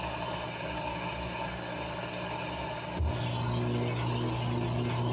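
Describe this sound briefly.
Panasonic 16 kg top-load washing machine running with a steady mechanical hum while the drum stands still.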